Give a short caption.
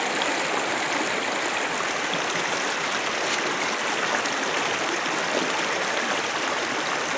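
Shallow creek water running over rocks, a steady rushing burble, with a few brief faint clicks along the way.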